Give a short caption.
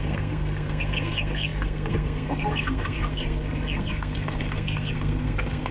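Hens calling in a coop.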